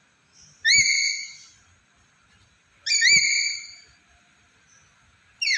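Black-capped lory giving three loud whistled calls, each swooping sharply up in pitch and then holding a steady note for about half a second.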